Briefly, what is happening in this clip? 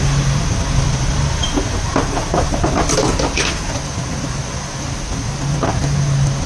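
Light clinks and taps of kitchen utensils as spices and salt are sprinkled over fish in a steel pot.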